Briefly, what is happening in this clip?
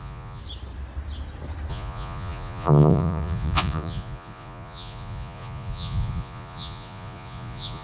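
Small birds chirping over and over.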